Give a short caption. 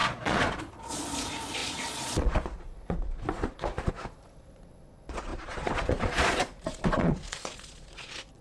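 Mentaiko cream sauce simmering in a frying pan while wooden chopsticks toss the pasta.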